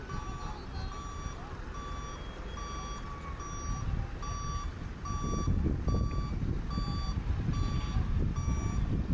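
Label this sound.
reversing beeper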